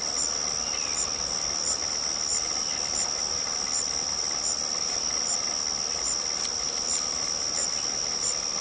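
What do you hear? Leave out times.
Insects trilling steadily and high-pitched.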